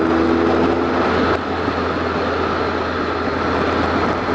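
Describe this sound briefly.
BMW motorcycle engine running at a steady road speed under wind and road noise, its engine note coming up more clearly now and then before sinking back into the rush of air.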